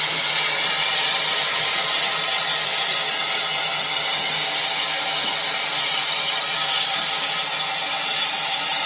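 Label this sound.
steam locomotive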